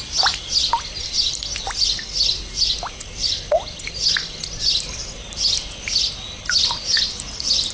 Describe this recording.
water drops coming from a public tap, birds, ambience of the small street. (Binaural: Dpa4060 into Shure FP24 into Sony PCM-D100)